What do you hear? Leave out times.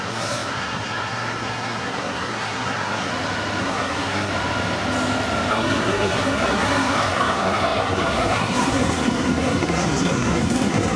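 A Class 66 diesel-electric freight locomotive approaches and passes, its engine and a high whine growing louder.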